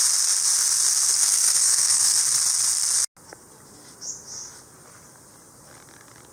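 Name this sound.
sizzling food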